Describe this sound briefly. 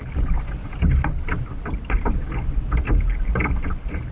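Water sloshing and splashing along the hull and outrigger float of a two-person outrigger canoe under paddle, with a low rumble and a few sharp knocks.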